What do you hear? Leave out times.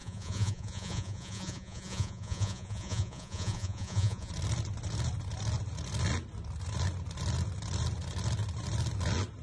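Mega truck's big engine running hard at high revs while the truck spins its tyres in a smoky burnout.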